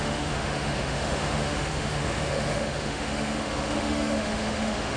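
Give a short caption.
Porsche Carrera GT's V10 engine idling steadily.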